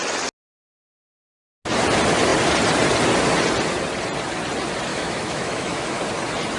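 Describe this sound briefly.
Floodwater rushing through city streets, a steady noise of running water.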